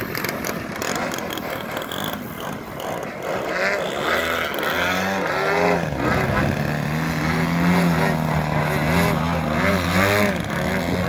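Engines and propellers of two aerobatic radio-controlled model planes flying together, their pitch rising and falling with the throttle as they manoeuvre, then holding steadier in the second half.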